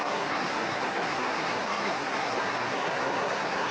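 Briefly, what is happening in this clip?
Fast mountain river rushing over rocky rapids: a steady, unbroken rush of whitewater.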